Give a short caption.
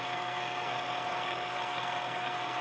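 Milling machine running an end mill through mild steel plate, cutting away the webs between a row of drilled holes. A loud, steady machine whine with a constant pitch.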